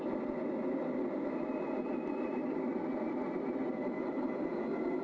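Steady drone of a light propeller aircraft's engine and airflow, heard from inside the cockpit.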